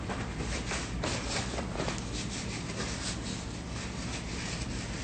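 Soft rustling of a paper towel as hands are dried, with a faint tap about a second in.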